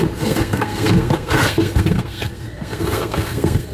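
A cardboard shipping box being opened by hand: its flaps folded back and the box handled, giving irregular rustling, scraping and light knocks.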